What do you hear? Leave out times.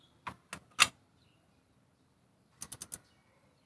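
Sharp metal clicks as a torque wrench and spark plug socket are handled and fitted onto a spark plug in the engine: several single clicks.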